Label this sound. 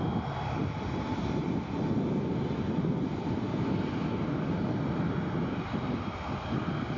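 jet engine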